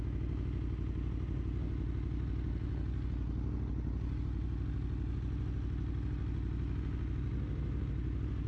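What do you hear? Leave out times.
Aprilia RSV4 Factory's V4 engine running at fairly steady revs while riding.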